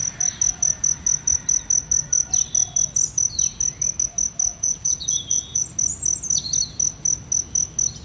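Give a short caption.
Cricket chirping.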